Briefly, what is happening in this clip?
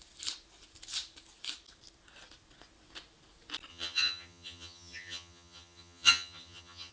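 Crisp crunching of a lettuce wrap being chewed, a run of soft crackles.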